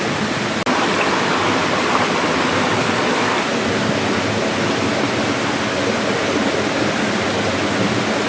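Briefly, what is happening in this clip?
Shallow stream flowing.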